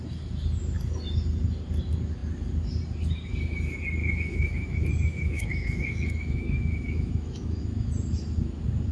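Outdoor ambience with a steady low rumble. In the middle an insect gives one steady high buzz that holds for about four seconds before stopping.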